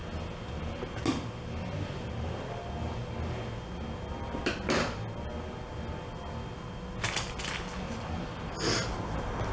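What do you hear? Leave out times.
Scissors and washi tape handled at a table while a postcard is decorated.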